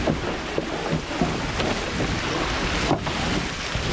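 Water rushing and spraying along the hull of an International 14 skiff sailing fast in strong wind, with wind blowing across the microphone and several short slaps of water against the hull.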